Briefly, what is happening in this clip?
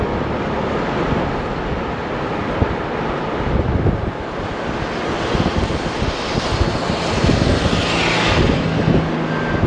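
Steady road and engine noise inside a moving vehicle.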